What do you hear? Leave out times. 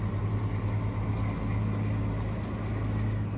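Detroit Diesel Series 60 11.1-litre inline-six diesel in a 1991 Volvo road tractor, running at low, steady revs as the truck creeps along.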